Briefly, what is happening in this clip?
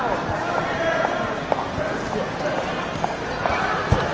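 Crowd chatter echoing in a busy wrestling gym.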